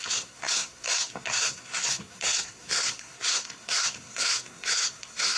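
A wooden colored pencil being sharpened in a Faber-Castell T'GAAL hand sharpener, twisted through the blade in evenly repeated rasping turns, about two a second.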